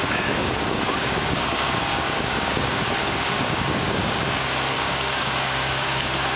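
Motorboat under way: wind buffeting the microphone and rushing water over a running engine. About halfway through, the buffeting eases and the engine's steady hum comes through more plainly.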